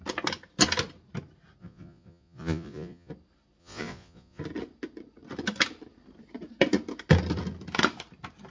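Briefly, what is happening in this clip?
Grapes handled in a plastic clamshell at a kitchen sink: scattered clicks, knocks and crinkles of the plastic.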